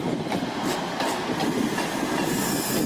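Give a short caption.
Locomotive-hauled passenger train passing along the platform. The locomotive's engine grows louder as it draws past.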